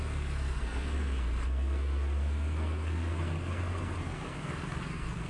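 Road traffic passing close by: motorcycles and a car going past over a steady low engine rumble that eases briefly near the end.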